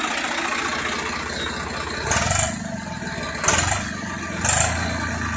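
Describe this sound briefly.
Swaraj 855 FE tractor's three-cylinder diesel engine running.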